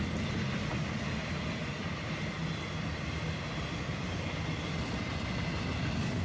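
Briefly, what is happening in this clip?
Freight train of double-stack intermodal well cars rolling steadily past, a constant low rumble with the wheels clattering on the rails. A faint steady high-pitched tone runs underneath.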